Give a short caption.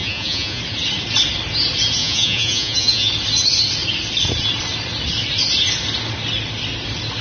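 A crowded cage of small finches, Gouldian finches among them, chirping and twittering all together in a busy, continuous high-pitched chatter, with occasional flutters of wings.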